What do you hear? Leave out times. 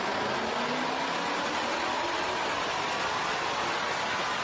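2020 Shelby GT500's supercharged 5.2-litre V8 on a chassis dyno, in several edited-together clips. The revs wind down from a pull. After an abrupt cut the engine holds a steady speed.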